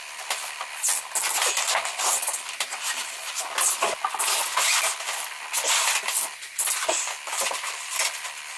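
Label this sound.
strip handling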